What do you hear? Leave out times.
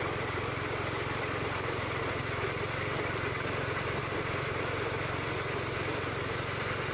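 A small engine running steadily at an even speed.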